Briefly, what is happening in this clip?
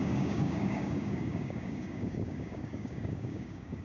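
Freight train of loaded container flatcars rolling past: a steady rumble of steel wheels on the rails.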